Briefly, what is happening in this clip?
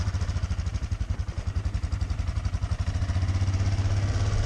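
ATV engine running at low revs.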